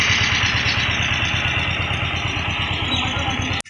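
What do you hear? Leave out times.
Small three-wheeler goods carrier's engine running with a rapid, even pulse as it drives away, slowly fading.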